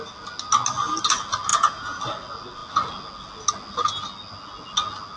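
Computer keyboard being typed on: sparse, irregular keystroke clicks with short pauses between them.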